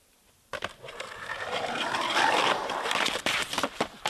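Skateboard wheels rolling down a concrete bank, the rolling growing louder. About three seconds in it breaks into a run of sharp clacks and thuds as the skater slams onto the street and the board clatters away.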